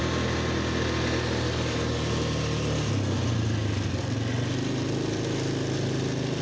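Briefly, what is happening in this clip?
Four-wheeler (ATV) engine running steadily while riding along.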